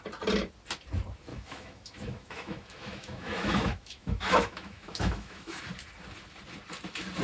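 Irregular scrapes, scuffs and knocks of someone climbing a notched wooden pole up a narrow rock crevice: shoes and hands on the wood and rock. A few deeper thumps come about one, four and five seconds in.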